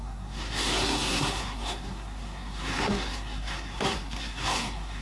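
Small brass drain-tap parts being handled on a paper towel: a soft rustle about a second in, then two sharp light clicks about three and four seconds in.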